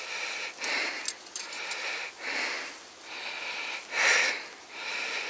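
A man breathing heavily through his nose, a breath every second and a half or so, with a nasal whistle between breaths. A few light metal clicks come about a second in, from the steel springs and catches of a cocked body-grip beaver trap in his hands.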